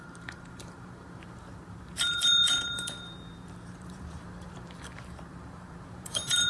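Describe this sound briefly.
A small metal bell struck several times, each strike ringing on and fading.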